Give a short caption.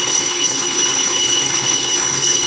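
Greenworks electric pressure washer running steadily with a high whine, its water jet hissing against the pickup's wheel and lower side.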